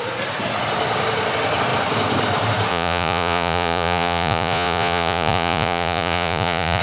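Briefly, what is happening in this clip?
Radio-controlled King Hauler dump truck's electric motor and gearbox whining as it drives.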